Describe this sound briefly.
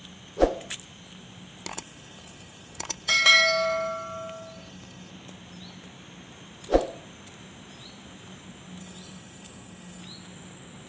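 Street ambience at a road junction.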